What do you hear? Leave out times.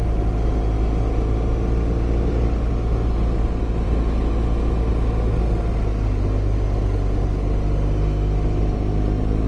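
Motorcycle engine running under way.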